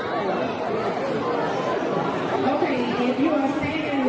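Crowd chatter: many children and adults talking at once in a school gymnasium.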